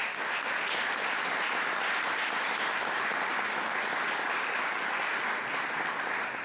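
Audience applauding, a dense patter of clapping that starts suddenly and slowly tapers off.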